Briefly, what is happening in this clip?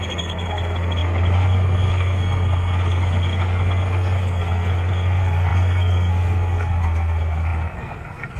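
Heavy earthmoving machine's diesel engine running hard with a steady low drone.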